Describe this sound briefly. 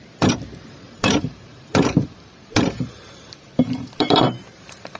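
Knife chopping through the nose bone of a singed sheep's head on a wooden chopping board.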